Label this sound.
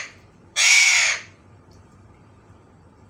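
parakeet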